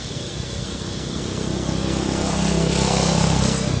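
A motor vehicle engine passing close by, growing steadily louder to a peak about three seconds in and easing off near the end.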